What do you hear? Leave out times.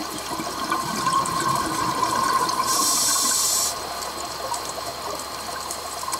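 Scuba breathing through a regulator, heard underwater.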